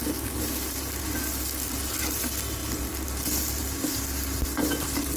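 Rice-flour-coated eggplant slices sizzling as they shallow-fry in mustard oil. A metal spatula scrapes and taps against the pan as it flips the slices, with a sharp knock about four and a half seconds in.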